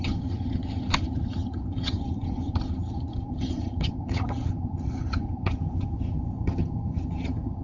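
Paper ad inserts and a plastic Blu-ray case being handled: faint rustling of paper with scattered light clicks and taps, the sharpest about one and two seconds in.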